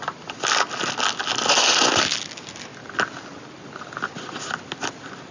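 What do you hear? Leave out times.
Metal zipper of a small wristlet being pulled open.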